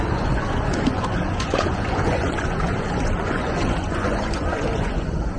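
Steady outdoor ambient noise, mostly a low rumble, with a couple of sharp clicks about a half and one and a half seconds in.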